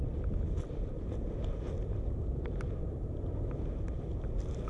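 Wind buffeting the microphone in a steady low rumble, with a few faint clicks and rustles of movement through dry grass.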